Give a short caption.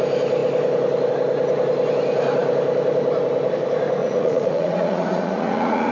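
Radio-controlled scale Caterpillar 385C excavator running with a steady, high motor whine.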